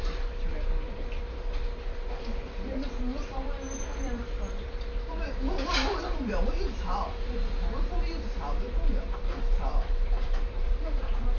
In the restaurant, Traffic Sound, Binaural recording, Zoom H6+ Soundman OKM II